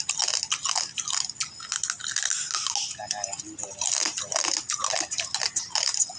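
A person chewing a raw crab's claw with the shell on: irregular crunches, a few a second.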